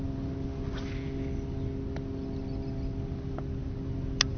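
Fishing rod and baitcasting reel in use during a cast: a sharp click as the cast goes out, a soft splash-like hiss about a second later as the lure lands, and another sharp click near the end, over a faint steady hum.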